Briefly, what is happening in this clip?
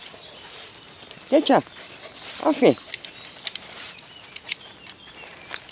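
Outdoor ambience of a dog walk through long grass: rustling and steps through the vegetation.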